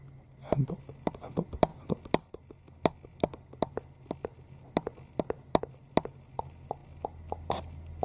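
ASMR poking sounds: a run of sharp little clicks, two or three a second and unevenly spaced, made as a pen is poked toward the camera. A steady low hum runs underneath.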